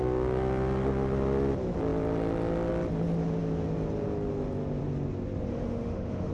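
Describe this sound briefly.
Yamaha R7's parallel-twin engine through an Akrapovic full carbon exhaust with the dB killer removed, running under throttle with its pitch climbing slowly.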